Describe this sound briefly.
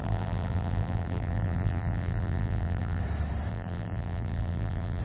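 CSX GE ES44AH diesel-electric locomotive passing close by.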